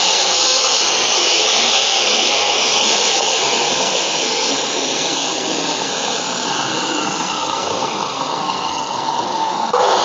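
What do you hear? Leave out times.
Maktec 2000-watt cut-off saw, fitted with a 7-inch 100-tooth aluminium-cutting blade, running at full speed and cutting through beef bone and meat: a loud, steady machine noise.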